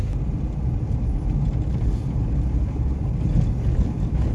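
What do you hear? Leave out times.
Car driving slowly along a gravel road, heard from inside the cabin.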